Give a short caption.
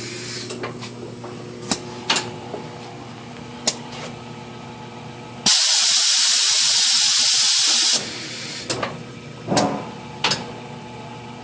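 Nutek end-of-line PCB unloader cycling.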